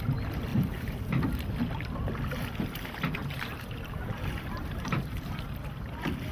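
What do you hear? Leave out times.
Water splashing and slapping against a small river boat as it moves through choppy water.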